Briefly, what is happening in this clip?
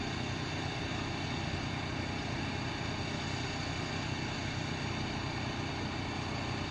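Small gasoline engine running steadily at one constant speed.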